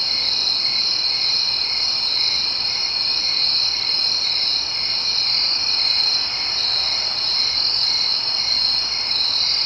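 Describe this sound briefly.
Crickets chirping in a steady chorus.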